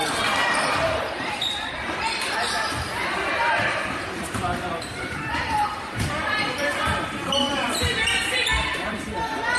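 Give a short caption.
A basketball dribbling and bouncing on a hardwood gym floor, with spectators' chatter and players' calls echoing in a large gym.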